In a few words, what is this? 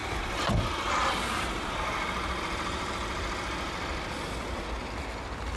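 car door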